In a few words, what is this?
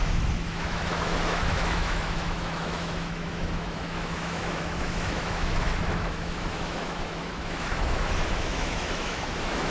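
water waves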